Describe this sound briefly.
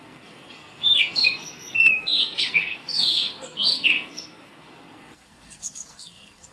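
Blue rock thrush singing.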